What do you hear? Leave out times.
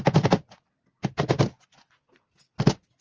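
Hammer driving small nails into a plywood panel, in bursts of very rapid blows separated by short pauses.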